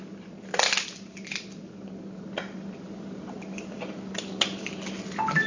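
A plastic honeycomb container being worked open by hand: scattered clicks and crackles of the plastic lid, the loudest about half a second in, with a few brief squeaks near the end. A low steady hum runs underneath.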